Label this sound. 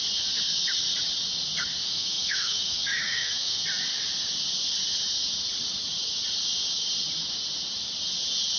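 insects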